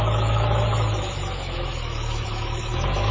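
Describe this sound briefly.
A steady engine-like drone.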